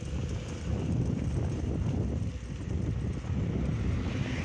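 Wind buffeting the microphone in a steady low rumble as a bicycle rolls fast down a street.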